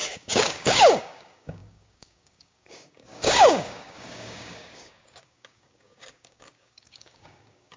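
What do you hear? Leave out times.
Pneumatic air ratchet running in about four short bursts, each falling in pitch as it runs, while undoing the 10 mm bolts on a CVT transmission's valve body.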